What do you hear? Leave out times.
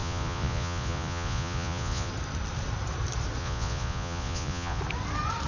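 Steady high insect drone over a low wind rumble.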